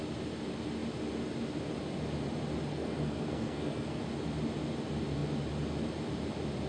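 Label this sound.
turboprop engine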